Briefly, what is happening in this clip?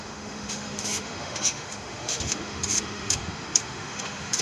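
A fork scraping and clinking against a small metal camp pan, in a series of short irregular clicks, as cooked fish is scooped out onto a tortilla.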